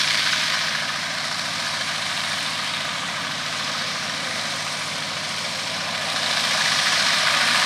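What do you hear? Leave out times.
Distant World War II-era propeller airplane's engine running steadily on the ground while the plane waits lined up on a grass runway.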